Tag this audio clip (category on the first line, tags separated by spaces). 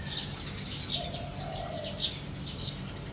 Soundscapes > Urban
Ambiance Ambience Asia Bali Birds Calm Countryside Free Indonesia Island Nature Town Travel Uluwatu